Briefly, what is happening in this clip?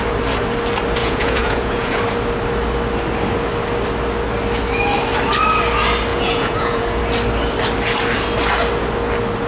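Microfiber towel wiping freshly compounded car paint during an isopropyl-alcohol wipe-down, giving scattered light scuffs and rubs over a steady low hum.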